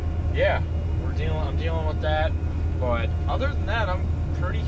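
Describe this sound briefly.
Steady low drone of a New Holland TR88 combine running while harvesting soybeans, heard from inside the cab, with a man talking over it.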